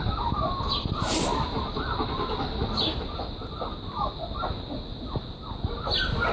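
Hens clucking in a busy, continuous chatter of short calls.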